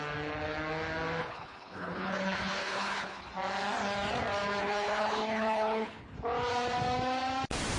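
Layered, heavily distorted effects audio: sustained horn-like droning tones held for a second or two at a time, changing pitch between segments. Near the end it cuts out briefly and comes back as a harsh burst of noise.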